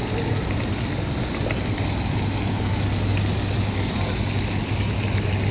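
Steady outdoor background noise with a constant low hum underneath, a little stronger from about halfway through.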